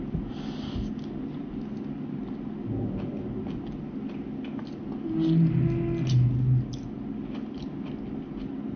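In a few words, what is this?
food handling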